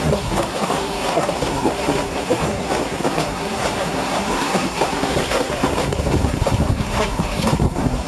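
Railway carriage rolling at low speed, heard from aboard: a steady rumble with wheels clattering over rail joints and points.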